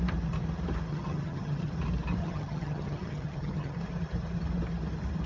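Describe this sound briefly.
A fishing boat's engine running steadily at slow trolling speed, a low, even drone.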